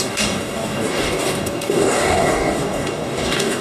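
Light handling noises of small objects on a countertop and cutting board: a few sharp clicks and taps, mostly in the first half second, and a soft hiss about two seconds in.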